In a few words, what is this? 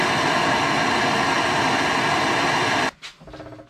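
gas torch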